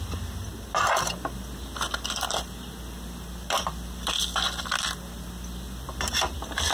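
Thin clear plastic packaging clicking and crackling in scattered short bursts as it is handled, with small taps as a rock specimen is set on a clear plastic base.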